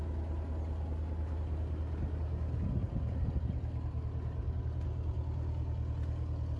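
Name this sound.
truck engine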